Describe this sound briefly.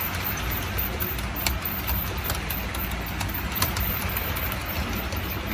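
Model railroad covered hopper cars and a caboose rolling steadily past on the track: a continuous rolling rumble with many light, irregular clicks from the wheels on the rails.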